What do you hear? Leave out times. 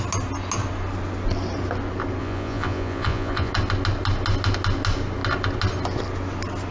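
A wooden stick tapping lightly and repeatedly on the circuit boards and pins inside a Yamaha CR-1020 stereo receiver, in quick runs of small clicks over a faint steady hum. The receiver gives no pop and the protection relay does not drop out, the sign that the resoldered cracked joint on the protection board now holds.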